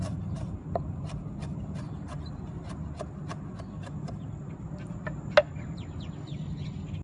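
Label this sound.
knife chopping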